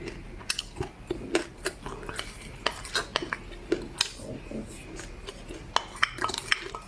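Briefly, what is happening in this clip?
Wooden spoon clicking and scraping against a glass bowl while scooping a thick seed mixture, mixed with close-up chewing and mouth sounds.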